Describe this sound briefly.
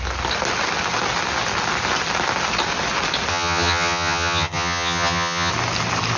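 Steady rain falling, with many small drop ticks over an even hiss.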